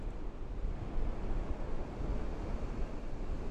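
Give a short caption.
Wind buffeting the camera's microphone over the steady wash of ocean surf breaking below a pier.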